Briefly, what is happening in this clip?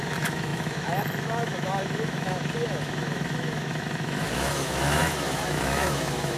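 A steady, low engine hum like an idling vehicle.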